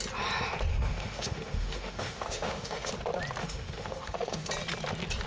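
Footsteps of several people walking on a dirt path, a quick irregular run of short knocks and scuffs.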